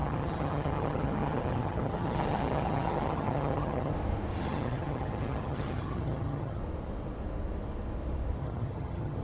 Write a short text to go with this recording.
V chrámu sv. Bartoloměje, na věži a na náměstí.